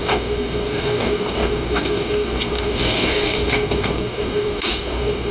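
Torque wrench and barrel nut wrench tightening an AR-15 barrel nut toward 50 foot-pounds: light metallic ticks as the wrench is worked, then two sharp metal clicks about a second apart near the end. A faint steady hum runs underneath.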